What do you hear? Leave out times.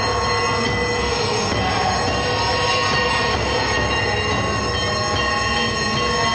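Temple bells and gongs ringing loudly and continuously for an aarti, a dense metallic clanging with steady ringing tones that does not let up.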